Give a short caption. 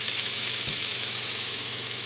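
Dove and pigeon kabobs sizzling on a hot George Foreman electric grill.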